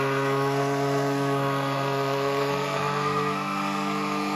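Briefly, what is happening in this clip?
Nissan 350Z V6 revved through its new aftermarket exhaust: a sharp rise, a brief dip and recovery.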